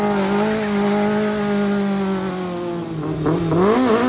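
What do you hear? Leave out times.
Rally cars' engines at full throttle, revving up through the gears in repeated rising sweeps, each dropping back at a shift. Several cars pass one after another.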